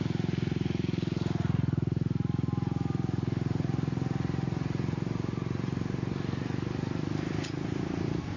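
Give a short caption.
A small engine running steadily.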